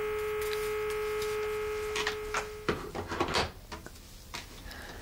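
Steady telephone line tone from a corded landline handset after the call ends, cut off sharply about three seconds in by the click of the hook switch, followed by the plastic clatter and knock of the handset being set down in its cradle.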